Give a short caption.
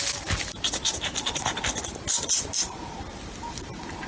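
Dry brush and twigs rustling and scraping: scattered scratchy crackles.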